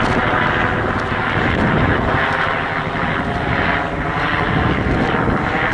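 Electric motor and propeller of an FMS 1450 mm P-51 Mustang radio-controlled plane in flight: a continuous whirring drone that swells and eases as the plane flies around.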